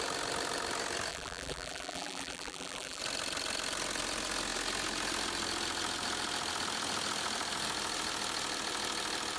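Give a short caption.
VW 2.5 TDI V6 diesel engine (code BDH) running steadily at idle.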